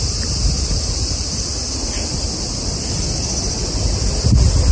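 Steady high-pitched chirring of insects over a low rumble, with a brief thump near the end.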